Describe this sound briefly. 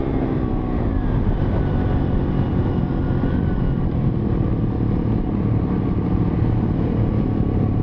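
Single-cylinder four-stroke pit bike engine heard from on the bike, revving up and down repeatedly as it is ridden hard through corners and gear changes.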